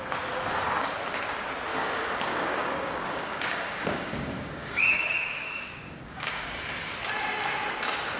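Ice hockey play in an arena: skates scraping and sticks on the ice, with a couple of sharp knocks a little before halfway. Just past halfway a referee's whistle blows one steady note for about a second, stopping play for a faceoff.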